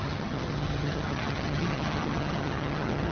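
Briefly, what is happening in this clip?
Sea waves washing and breaking against the rocks of a breakwater, with wind buffeting the microphone.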